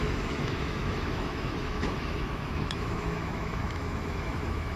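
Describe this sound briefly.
Honda Lead scooter engine running as it is ridden around.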